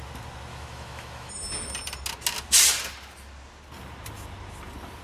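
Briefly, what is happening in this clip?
Plastic wheel cover being pried off a steel wheel with a long screwdriver.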